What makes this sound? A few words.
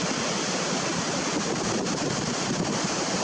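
waterfall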